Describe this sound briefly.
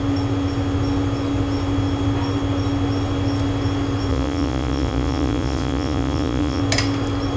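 Steady hum of a fan or household appliance with a fixed low tone, under a faint regular ticking.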